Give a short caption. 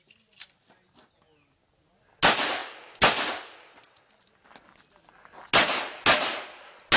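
Pistol shots fired in quick pairs and short strings.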